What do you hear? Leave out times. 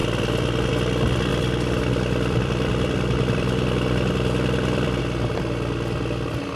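Small motor and gearbox of a homemade model tractor running steadily under load as it pulls a seeder through sand, with a high whine and some clatter.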